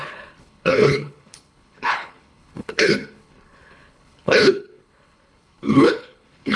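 A woman burping loudly again and again: seven burps in a row, about one a second, brought up by a fizzy can of Schweppes she has just drunk.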